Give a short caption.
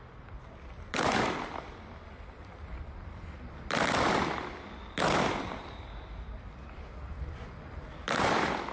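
Gunshots from a firing line of several shooters, about two dozen sharp reports at uneven intervals, each trailing off in a short echo.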